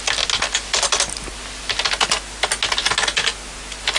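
Computer keyboard typing in quick runs of keystrokes, with short pauses between the runs.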